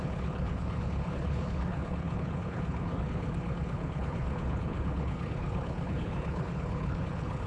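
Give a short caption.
JCB 3DX backhoe loader's diesel engine running steadily as the machine pushes mud with its front loader bucket.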